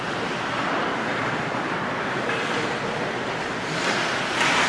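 Steady rushing din of an ice hockey rink during play, swelling near the end.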